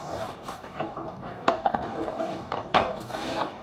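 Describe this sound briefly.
A white plastic jar being handled and set back onto a wooden shelf among other containers: a series of light, irregular plastic knocks and clatters.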